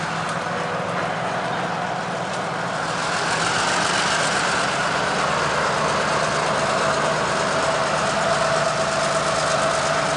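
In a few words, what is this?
diesel locomotive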